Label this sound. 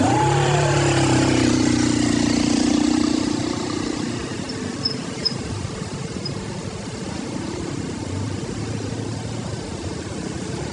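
engine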